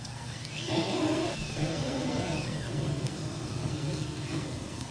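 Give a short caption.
Police patrol car accelerating away from a standstill around a roundabout.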